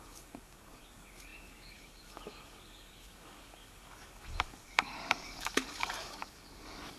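Handling noise from an angler working with float-fishing tackle and bait at the waterside: several sharp clicks about four and a half to six seconds in, and soft rustling over a quiet outdoor hiss.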